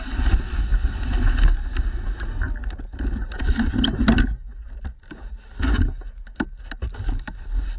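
Dog sled moving over a packed snow trail: the runners slide and hiss with a low rumble, easing off about halfway through, while the sled rattles with scattered sharp clicks and knocks.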